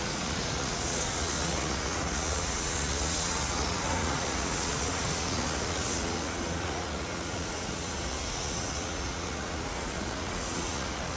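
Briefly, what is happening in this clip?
Trains moving over the tracks of a large railway terminus, recorded on a 1980s camcorder: a steady rumble and running noise of rolling stock.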